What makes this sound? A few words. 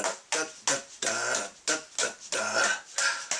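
human voice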